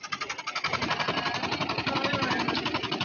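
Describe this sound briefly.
Table-mounted jigsaw (chapaka) cutting curved fretwork shapes in a thin wooden board, its reciprocating blade buzzing in stretches and dropping away several times between cuts.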